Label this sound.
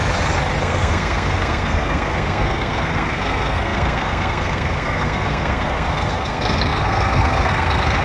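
bus engine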